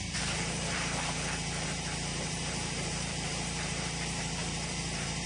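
Gas pressure washer's small engine running steadily at a constant speed, with a steady hiss over it.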